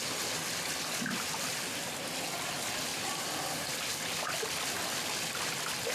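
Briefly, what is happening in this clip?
Tap water running steadily from a faucet aerator into a steel bowl while gloved hands swish a fish around in the water, with a few sharp clicks along the way.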